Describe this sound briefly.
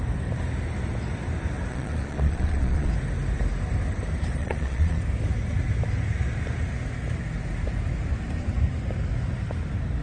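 City street traffic.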